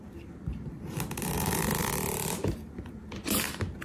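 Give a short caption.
Clear plastic shrink-wrap being torn and peeled off a cardboard box, crinkling in bursts.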